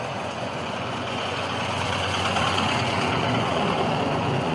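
Vehicle engines running as cars and a motorcycle roll slowly in: a steady hum that grows gradually louder.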